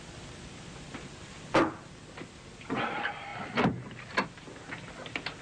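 Sharp knocks and clicks, the loudest about one and a half seconds in and another just before the end, with a cluster of small clicks as a door latch is worked and the door opened.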